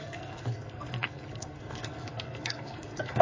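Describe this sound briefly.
Hands squishing and turning raw chicken drumsticks in an oily spice marinade in a glass baking dish: irregular wet squelches and small slaps, over a faint steady low hum.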